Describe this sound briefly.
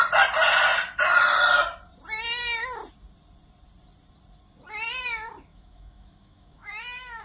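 Domestic cat meowing over and over.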